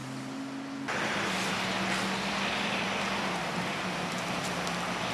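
Outdoor background: a steady low hum under an even hiss. The hiss jumps up abruptly about half a second in, and the hum dips slightly in pitch partway through.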